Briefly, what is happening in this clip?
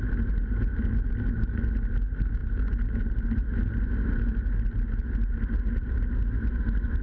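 Snowmobile engine and track running steadily at a constant cruising speed, heard close up from a camera mounted on the machine's cowling, with a heavy low rumble underneath.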